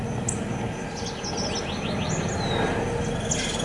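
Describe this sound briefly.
Several wild birds calling in the background: short whistled notes that slide in pitch and quick chirping trills, scattered throughout.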